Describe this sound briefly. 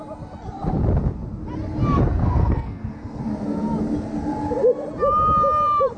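Riders screaming and yelling on a swinging, spinning pendulum flat ride, their cries rising and falling in pitch in two bursts. Wind buffets the microphone in surges as the ride swings.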